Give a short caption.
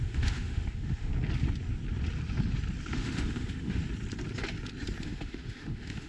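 Mountain bike descending a dry, loose, rocky dirt trail at speed: a steady rumble of tyres over dirt and rocks, with the bike rattling and wind buffeting the camera microphone.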